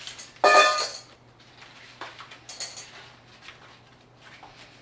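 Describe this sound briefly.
Kitchen utensils and containers clinking and scraping against a stainless steel mixing bowl in irregular bursts, with a faint steady low hum underneath.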